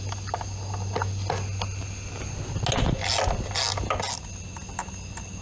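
Quarter-inch-drive ratchet with a 10 mm socket clicking as a bolt is backed out. A few scattered clicks come first, then a run of louder ratcheting strokes about two and a half seconds in, over a faint steady hum.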